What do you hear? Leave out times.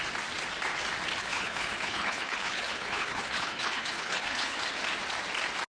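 Concert audience applauding steadily, many hands clapping at once.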